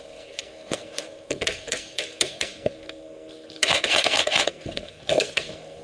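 Airsoft gunfire: sharp ticks about four a second, then a dense rapid burst about three and a half seconds in, and a few more ticks after it.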